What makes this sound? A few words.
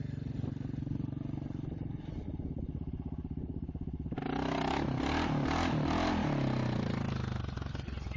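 ATV engine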